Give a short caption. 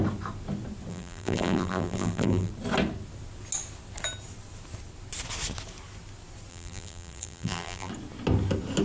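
Irregular clicks, taps and scrapes of metal slip-joint pliers gripping and working a spring hose clamp inside a washing machine, knocking against the clamp, hose and sheet-metal frame.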